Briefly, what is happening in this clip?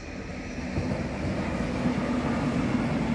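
Red DB Regio double-deck passenger train passing on a nearby track.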